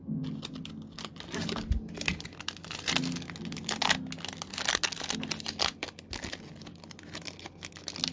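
Pokémon TCG booster pack's foil wrapper crinkling and tearing as it is opened, in an irregular run of rustles and short rips.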